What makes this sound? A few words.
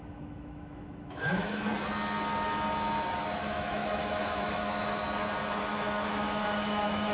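CNC router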